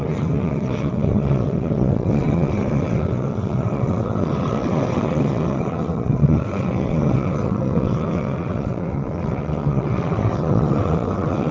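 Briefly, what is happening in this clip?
A steady, loud roar, like a burner or engine running without a break, from the asphalt repair work.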